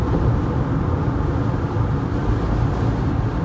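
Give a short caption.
Car cabin noise at highway speed: the steady low rumble of the engine and tyres on the road, heard from inside the car.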